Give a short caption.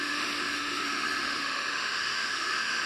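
Yamaha Apex RTX snowmobile's four-cylinder four-stroke engine running under throttle.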